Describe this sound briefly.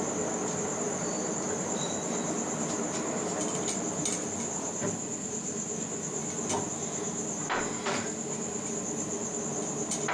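Crickets trilling steadily at a high pitch over a low, steady household hum. A few faint knocks and clinks sound at scattered moments.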